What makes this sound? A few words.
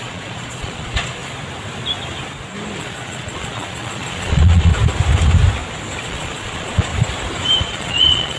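wind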